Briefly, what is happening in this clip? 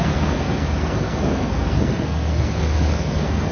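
Seawater washing and sloshing across the deck of a fishing boat, a steady rushing noise, with a low steady hum underneath.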